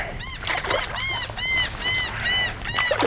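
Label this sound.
bird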